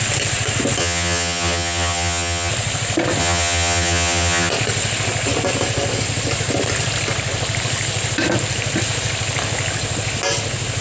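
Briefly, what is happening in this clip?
Kachori deep-frying in hot oil in a karahi: a steady sizzle, broken by a few sharp clicks of the metal slotted spoon against the pan and plate as fried pieces are lifted out.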